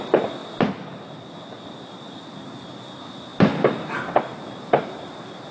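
Aerial fireworks bursting: a quick cluster of four sharp bangs at the start, then after a pause of about three seconds a second run of five bangs.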